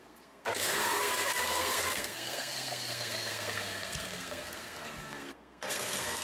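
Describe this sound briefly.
Nutribullet centrifugal juicer's motor running as carrots are fed through: a steady whir with a faint high whine.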